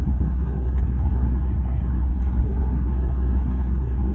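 Steady low rumble of airliner cabin noise: the engines and rushing air heard from inside the cabin.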